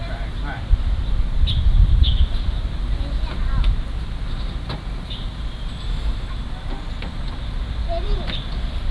介壽澳口公園, Nangan Township - Children's play area
in the Park, Children's play area, Birds singing